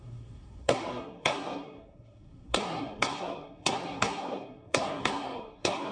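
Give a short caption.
.22 Walther GSP target pistol shots heard from near the targets: about eleven sharp reports, mostly in quick pairs, each trailing off in a long echo.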